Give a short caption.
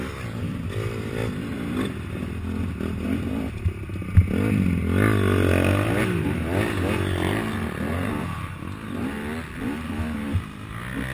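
Enduro motorcycle engine heard on board from the rider's helmet, revving up and down over and over as it is ridden around a dirt track.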